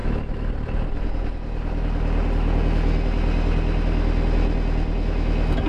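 Mercedes-Benz Unimog 411's four-cylinder diesel engine running steadily, driving a rear-mounted Pfanzelt forestry winch through the PTO while the winch is worked, with a few surges in loudness in the first couple of seconds.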